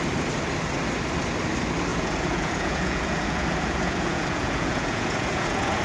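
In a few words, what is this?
tractor engine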